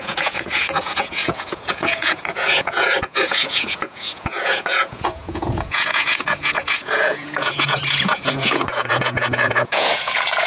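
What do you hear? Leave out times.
Kitchen knife chopping sukuma wiki greens and slicing tomatoes on a wooden cutting board: a fast, uneven run of sharp taps on the wood.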